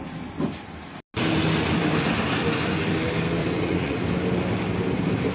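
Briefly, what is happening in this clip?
Trolleybus in motion, heard from inside: steady running noise with an electric whine that slowly rises and falls in pitch.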